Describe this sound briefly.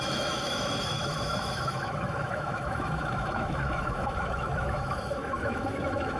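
Scuba diver breathing through a regulator underwater.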